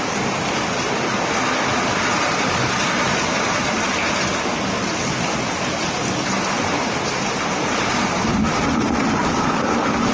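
Steady low hiss of background noise, with a few faint soft taps or rustles near the end.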